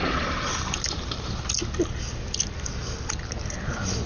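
A person chewing a jelly bean, with scattered small mouth clicks.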